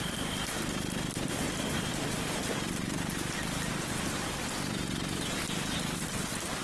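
Domestic cat purring in slow swells that rise and fall about every two seconds with its breathing, over a steady patter of rain.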